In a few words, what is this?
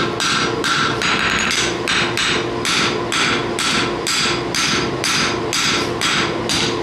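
hammer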